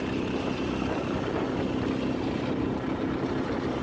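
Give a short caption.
Small boat's outboard motor running steadily while under way.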